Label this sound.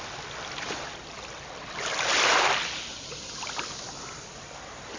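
waves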